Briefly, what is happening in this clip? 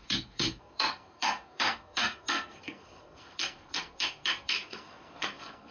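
Hand hammer striking a red-hot 15 mm square mild steel bar on an anvil during forging.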